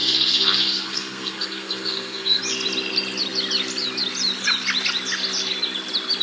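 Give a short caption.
Several small songbirds singing and chirping over one another, with quick downslurred chips and fast trilled phrases.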